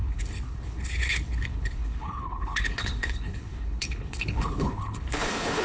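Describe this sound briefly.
Small metallic clinks and clicks as a hex key and bolts are worked against a welded aluminium bracket.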